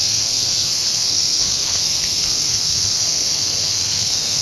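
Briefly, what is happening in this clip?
A steady, high-pitched chorus of insects chirring.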